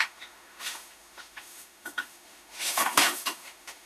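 Small hard objects clicking and knocking as craft tools and materials are handled on a work table, with a cluster of clatter about three seconds in.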